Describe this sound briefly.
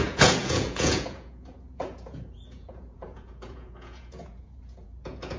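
Cordless DeWalt drill/driver running in two short bursts, backing fasteners out of a car door.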